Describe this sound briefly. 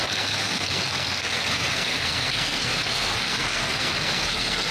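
Heavy rain pouring steadily onto a wet street and pavement.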